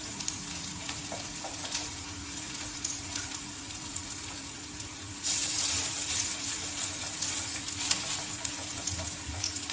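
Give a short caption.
Kofta patties sizzling on a flat iron tawa over a gas flame: a steady high hiss that grows louder a few times as more patties are laid down, with faint small ticks.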